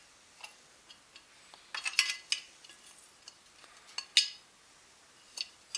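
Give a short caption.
Scattered metallic clinks and knocks of an old outboard motor's carburetor air box and hand tools being handled as the box is taken off.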